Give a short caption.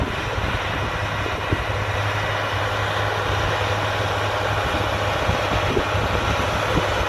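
Tractor's diesel engine running steadily as it pulls a corn planter.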